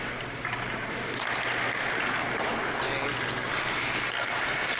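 Ice hockey practice on a rink: several sharp clacks of pucks striking sticks and boards, and the scrape of skate blades on ice, over a steady low hum.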